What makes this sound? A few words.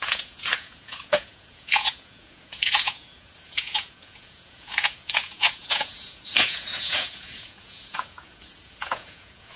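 tearing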